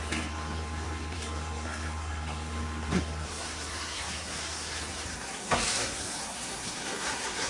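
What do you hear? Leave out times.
Tap water running into a stainless steel sink while something is washed in a bowl.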